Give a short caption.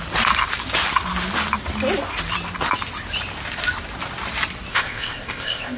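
A dog sniffing its way around a tractor tyre during a scent search.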